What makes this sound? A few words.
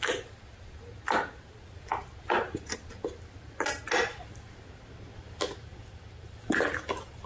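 slime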